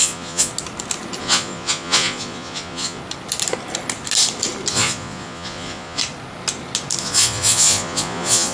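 Plastic LEGO bricks clicking and rattling as small pieces are handled and pressed together by hand: irregular small clicks, the sharpest about four seconds in.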